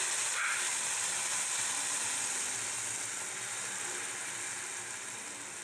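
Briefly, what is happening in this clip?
Wet coconut-masala paste frying in hot oil with garlic.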